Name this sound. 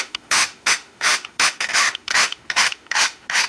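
hammer on anvil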